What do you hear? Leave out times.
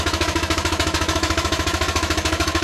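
Engine running steadily with a rapid clattering beat.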